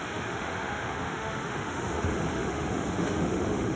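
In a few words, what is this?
ocean surf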